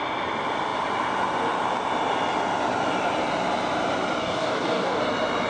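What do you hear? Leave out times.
A steady mechanical running noise with faint whining tones, growing slowly louder.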